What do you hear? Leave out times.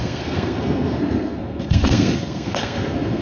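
Consumer aerial fireworks launching and bursting overhead: dozens of sharp bangs at irregular spacing, each trailing off in an echo.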